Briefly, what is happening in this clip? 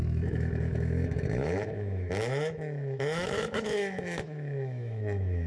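Mitsubishi Lancer Evolution's turbocharged four-cylinder engine idling steadily with exhaust smoking.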